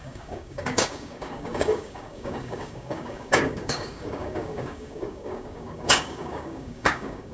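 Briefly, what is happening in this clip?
Sharp cracks of golf clubs striking balls at a driving range, about five separate shots.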